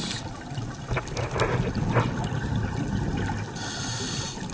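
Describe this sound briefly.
Scuba regulator breathing underwater: long gurgling rushes of exhaled bubbles alternate with shorter hissing inhalations, with a few sharp clicks scattered through.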